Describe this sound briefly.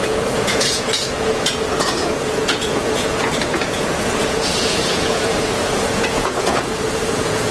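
An egg crepe frying and sizzling in a wok over a gas flame, with a metal spatula scraping and tapping against the wok again and again, over a steady hum.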